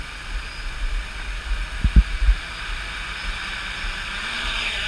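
Wind buffeting the microphone, with a few low bumps about one and a half seconds in, over a faint steady hiss.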